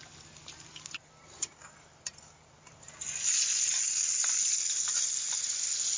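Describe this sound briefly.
A few light clicks.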